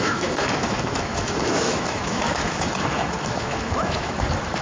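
Show-jumping horse cantering on a sand arena and taking a fence: muffled hoofbeats with scattered sharp knocks.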